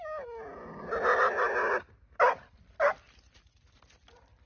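Irish setter whining at the sight of a snowshoe hare. The whine falls in pitch, then turns into a louder, rougher cry lasting about a second, followed by two sharp barks about half a second apart.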